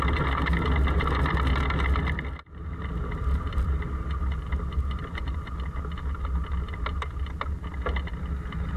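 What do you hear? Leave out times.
Steady rumble of road vibration and wind picked up by a bicycle-mounted action camera inside its case, heavy in the low end.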